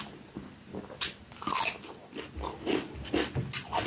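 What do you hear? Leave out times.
Close-up eating sounds of a man chewing rice eaten by hand: irregular wet smacks and sharp mouth clicks, with the squish of fingers mixing rice on the plate.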